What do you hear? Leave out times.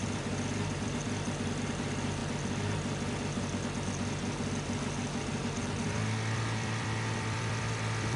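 1980 Sea King (Chrysler) 15 hp two-cylinder two-stroke outboard running under way.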